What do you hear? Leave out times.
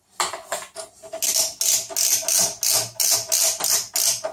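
Hand screwdriver turning screws into the metal chassis of a Sony VAIO VGX-XL computer: scattered clicks and scrapes of metal on metal.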